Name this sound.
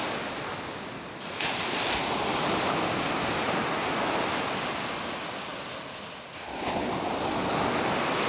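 ocean waves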